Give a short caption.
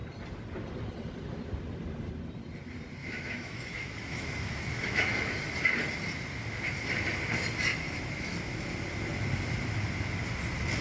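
MRT Blue Line metro train approaching along the elevated viaduct.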